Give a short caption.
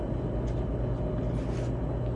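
Light handling noises: scattered brief soft scrapes and rustles over a steady low hum.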